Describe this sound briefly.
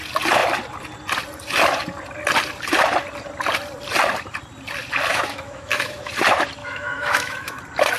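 Muddy water bailed out of a small pit with a steel plate.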